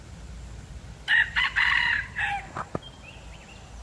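Red junglefowl cock crowing once: a short crow broken into about four clipped parts. A single sharp click follows just after.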